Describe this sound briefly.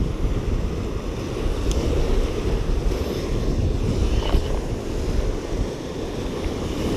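Surf breaking and washing in among the jetty's rocks, with wind buffeting the microphone.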